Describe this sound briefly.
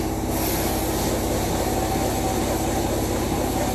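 Spinning wheel running, its flyer and bobbin turning fast: a steady mechanical hum with a fast, even pulse.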